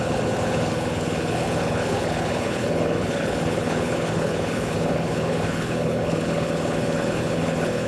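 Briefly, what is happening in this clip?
BMW 320i E21 hillclimb car's M12/7 four-cylinder racing engine running at a steady fast idle.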